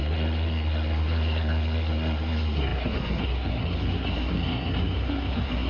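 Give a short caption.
Quad (ATV) engine running steadily at low speed.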